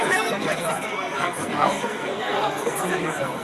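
Crowd chatter: many voices talking at once, none standing out, at a fairly steady level.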